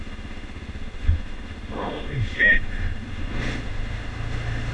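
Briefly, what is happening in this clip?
Dirt bike engine running steadily while riding a rutted dirt trail, with a few sharp knocks from bumps.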